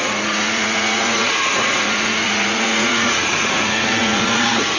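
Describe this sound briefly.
Small two-stroke engine of a kids' mini ATV running under way.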